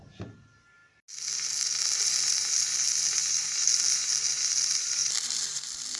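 Egg omelette frying in butter in a nonstick pan, sizzling steadily. The sizzle starts suddenly about a second in and eases a little near the end.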